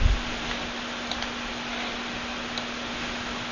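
A few faint computer mouse clicks, two close together about a second in, over a steady low hum and hiss.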